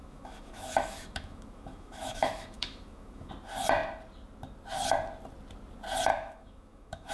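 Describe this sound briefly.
Kitchen knife cutting a carrot on a ginkgo-wood cutting board, each stroke ending in a crisp knock of the blade on the wood.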